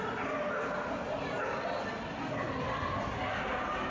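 A small dog barking as it runs an agility course, with human voices.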